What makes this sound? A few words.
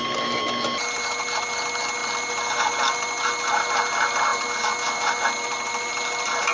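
lathe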